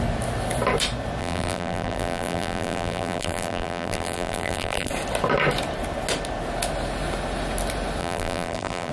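Light knocks and clinks of dishes or containers being handled, about half a dozen scattered through, the loudest about half a second in and just before the middle, over a steady low background hum.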